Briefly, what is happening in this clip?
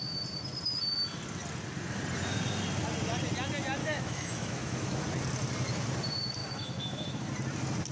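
Busy street traffic of motorcycles and cars running, with horns tooting now and then over a dense, steady din of road noise and people's voices.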